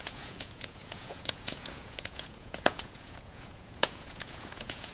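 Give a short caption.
Handling noise from camp cooking gear: irregular sharp clicks and crinkling rustles as a folding wire grill basket is handled over dry pine needles.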